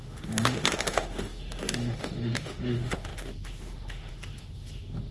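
Crunchy puffed corn snack being chewed with open-mouth crunching and wet mouth noises, with crisp crackles from the foil snack bag being handled. The crackles come thickest about half a second in, then scattered.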